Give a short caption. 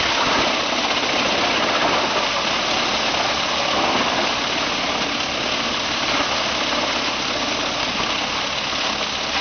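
Diesel-driven Musmax wood chipper running steadily.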